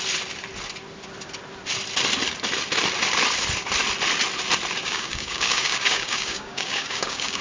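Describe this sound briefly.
Aluminium foil crinkling and rustling as it is torn from the roll and folded by hand around raw chicken drumsticks, with many small sharp crackles.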